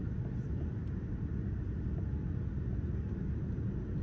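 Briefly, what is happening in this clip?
Steady low rumble of engine and airflow noise inside the cabin of a Boeing 787-10 airliner descending to land, heard from a seat behind the wing.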